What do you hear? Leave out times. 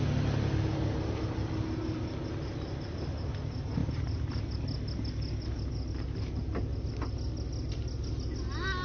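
Car engine idling steadily.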